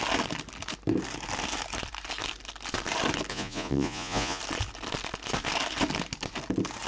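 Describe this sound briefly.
Foil trading-card pack wrappers crinkling and being torn open by hand, one pack after another, in irregular bursts of crackle.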